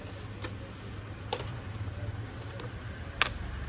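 Art supplies being handled and set down on a whiteboard: a few sharp, isolated clicks and taps from the plastic watercolour palette, sketchbook and paintbrush, the loudest about three seconds in, over a steady low hum.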